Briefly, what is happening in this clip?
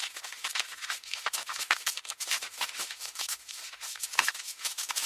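Small cardboard cosmetic boxes being taken out of a carton of packing peanuts and set down one after another on a tile floor: a run of quick, irregular light taps and clacks.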